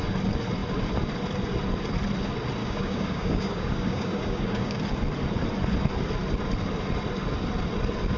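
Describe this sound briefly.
Small electric-powered boat under way: a steady rush of wind and water, with a faint even hum from its battery- and solar-driven motor.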